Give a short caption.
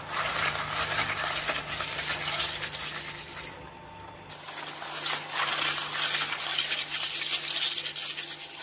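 Electric twin-shaft shredder chewing up a whole head of cabbage: the steel cutter discs crunch and tear through the leaves over a steady motor hum.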